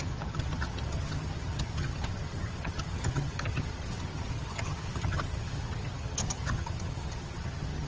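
Typing on a computer keyboard: irregular, unhurried key clicks with short pauses between them.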